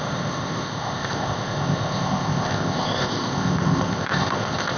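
A steady low hum, with a quick run of about five sharp clicks about four seconds in, as the opened drone's plastic body and circuit board are handled.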